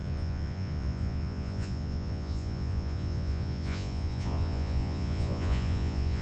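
Insects in the trees giving a continuous high-pitched drone on one steady tone, over a low rumble, with a few short faint chirps.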